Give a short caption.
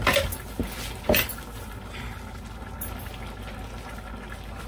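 A plastic measuring cup and mixing bowl being handled, giving a dozen or so irregular sharp knocks and clacks.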